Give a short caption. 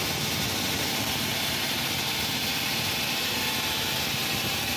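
Wall saw running steadily as it cuts a wall.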